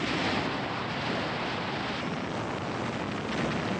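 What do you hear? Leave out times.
Wind rushing over a helmet-mounted camera's microphone at riding speed, with the Royal Enfield Interceptor 650's parallel-twin engine running underneath.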